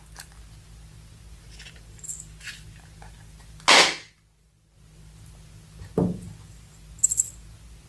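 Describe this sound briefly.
Small plastic cases and jars being handled: light clicks, taps and rattling clusters.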